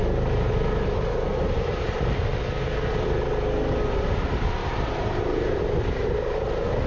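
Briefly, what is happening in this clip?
EC645 military helicopter hovering overhead: steady rotor and turbine noise while it winches a stretcher up on its rescue hoist.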